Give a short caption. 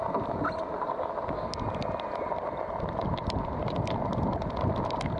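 Homemade 12-volt bilge pump running, pushing rainwater out of the flooded boat through a hose hooked over the side, with water gushing and splashing into the lake.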